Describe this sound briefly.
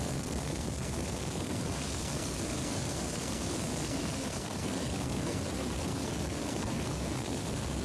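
Loud, steady noise of a C-130 Hercules' four turboprop engines and the rushing slipstream, heard from aboard the aircraft in flight, with wind on the microphone.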